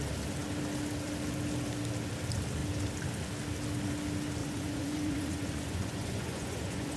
We had been having an intense family discussion, and the mood in the house was a little oppressive. Suddenly the sense that a mighty storm was breaking outside replaced the heavy mood with one of excitement. Forgetting all about whatever we had been discussing, we ran to the door and stood in the doorway watching fork lightning driving down through the dark sky, and listening to thunder rumble overhead. It was incredibly loud and bright, and I had the sense that the whole sky was cracking. When it first began it was very explosive and loud, but my batteries were dead and the only way to create recordings was by plugging the recorder into the mains, which didn't feel like such a great option, but how could I miss the opportunity to record this amazing storm? I strapped my Naint X-X microphones onto the latch of the opened window and plugged them into the FOSTEX FR-2LE. Then I lay on the floor in the dark while everyone else slept, wondering when the storm would die down.